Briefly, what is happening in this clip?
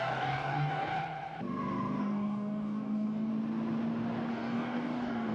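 Car engines running hard and tires squealing in a car chase, with sustained squeals.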